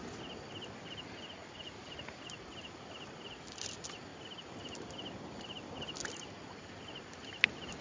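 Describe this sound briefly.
An insect chirping in a steady, evenly repeated pulse, over light rustles and clicks of a wet cast net being handled.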